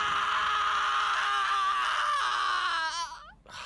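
A child character's long, high-pitched anguished scream from an anime soundtrack, held steady for about three seconds, then wavering and breaking off. A short thump comes near the end.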